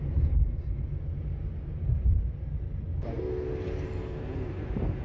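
A car driving, heard from inside the cabin: a low engine and road rumble with uneven swells. About two and a half seconds in it switches suddenly to a brighter, hissier road and wind noise with a steady hum.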